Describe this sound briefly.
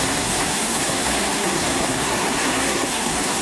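Ocean surf breaking and washing in a steady, unbroken rush.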